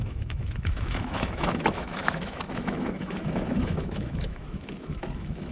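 Mountain bike rolling down a loose, rocky trail: tyres crunching over stones and gravel with the bike clattering and rattling, over a low wind rumble on the helmet-camera microphone that is strongest at the start. The clatter thins out near the end as the trail turns to smoother dirt.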